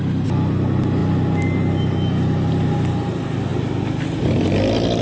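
Car engines running at low revs as they pull away. About four seconds in, a BMW M2's turbocharged straight-six revs up loudly, rising in pitch as it accelerates past.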